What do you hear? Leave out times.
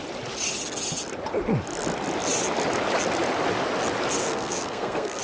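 Small spinning reel clicking and whirring in repeated short bursts as line is worked with a fish on the bent ultralight rod. Waves wash steadily against the breakwater rocks underneath.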